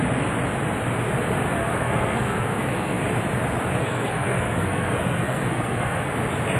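Steady rushing background noise with no distinct events, and a short pitched sound near the end.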